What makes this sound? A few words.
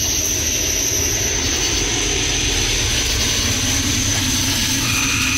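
frog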